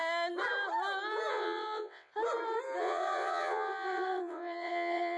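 Weimaraner howling in long, drawn-out notes whose pitch wavers, with a short break about two seconds in.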